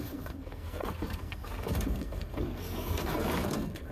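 Handling noise as a large black plastic nursery pot is shifted and bumped into place on a van's cargo floor: irregular knocks and scraping, with cloth rubbing against the microphone.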